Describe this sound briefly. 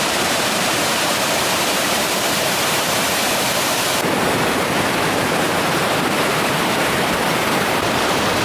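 Steady rush of a waterfall and a creek cascading over granite boulders.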